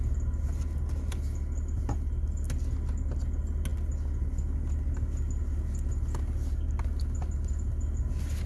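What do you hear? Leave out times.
Scattered clicks, rustling and handling knocks as a phone and hands move about a car's driver footwell.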